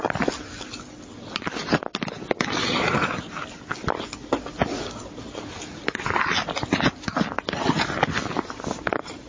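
Close-miked eating sounds: wet chewing and lip smacking over mouthfuls of yellow rice, full of sharp clicks, with two louder stretches of chewing about three and six seconds in.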